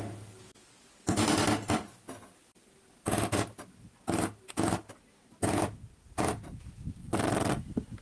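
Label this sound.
hammer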